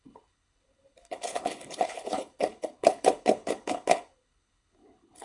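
Fingers scraping and pulling cotton wadding out of a small plastic tub, a quick run of short scratchy rubs, about five a second, with a few fainter ones near the end. This is the tub being emptied of cotton so that the diaper's sodium polyacrylate grains are left behind.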